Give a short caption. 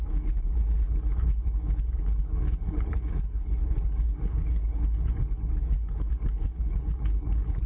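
Steady, loud wind rumble on a GoPro action camera's microphone while riding a road bike at speed.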